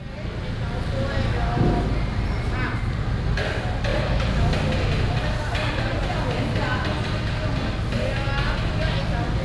遊園路二段203巷1弄, Dadu Dist., Taichung City - the vendors are packing up
the vendors are packing up, in the Traditional Markets, traffic sound, Binaural recordings, Sony PCM D100+ Soundman OKM II
Taichung City, Taiwan